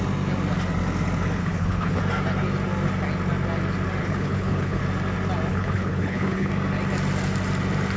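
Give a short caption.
JCB backhoe loader's diesel engine running steadily under hydraulic load as the backhoe arm digs soil and swings to load a tipper truck.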